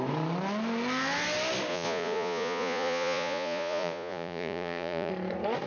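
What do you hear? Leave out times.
Lamborghini Gallardo LP570-4 Super Trofeo Stradale's V10 with a Larini aftermarket exhaust, accelerating hard away, its pitch climbing with quick upshifts.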